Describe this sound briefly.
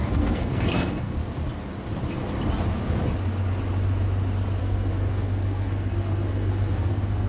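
Bus engine running steadily while the bus drives, with road and cabin noise heard from the front of the passenger cabin.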